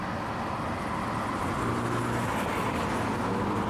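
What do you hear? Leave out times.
Dodge Charger police car driven through a cone course, its engine rising in pitch as it accelerates, together with tyre noise on asphalt.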